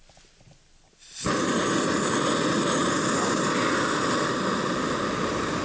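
Butane canister camp stove lit by turning its valve: gas hisses on about half a second in, catches with a sharp pop, and the burner then runs with a steady loud rushing noise under the pan.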